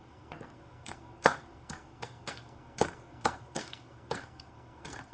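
Carving knife being sharpened in quick strokes, about fifteen sharp metallic scrapes at roughly three a second, uneven in spacing and loudness.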